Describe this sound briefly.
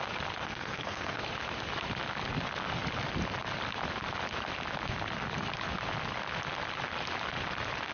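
Steady rain falling on a pond's surface: an even hiss sprinkled with the sharp ticks of single drops landing close by.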